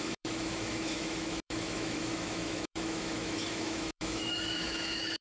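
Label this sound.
room tone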